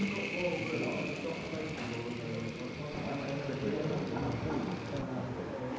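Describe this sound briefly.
A model train's electric motor and gears whining as it runs along the layout.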